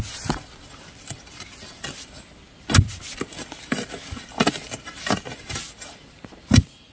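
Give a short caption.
A hoe chopping into soil.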